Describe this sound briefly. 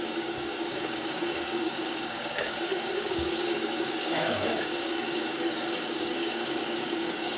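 Bathroom sink tap running steadily into the basin.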